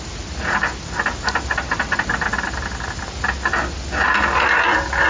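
The ball inside a Perplexus Rookie maze ball rolling and clicking along its plastic tracks as the sphere is turned: a rapid run of faint ticks, growing denser and louder about four seconds in.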